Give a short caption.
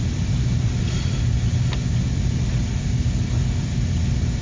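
Steady low hum with an even hiss, room noise.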